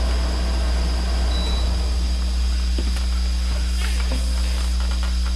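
Steady low electrical hum from a switched-on guitar amplifier, with faint clicks of the guitar being handled in the last couple of seconds.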